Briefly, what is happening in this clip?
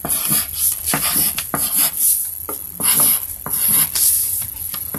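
Wooden graphite pencil scratching on paper in short, irregular strokes as a picture is drawn, fairly quiet.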